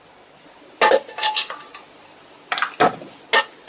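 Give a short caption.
A wooden spoon scraping and knocking inside a stainless steel saucepan as stones and milk are spooned out into soup bowls, in irregular bursts of clatter with short pauses between.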